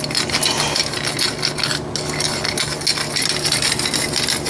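Hand-turned pepper mill grinding black peppercorns: a rapid, irregular crackle of small clicks that keeps going.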